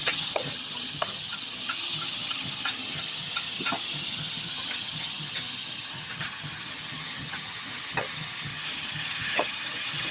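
Chicken pieces with lemongrass sizzling in a steel wok, with a metal spatula scraping and clicking against the pan as they are stirred.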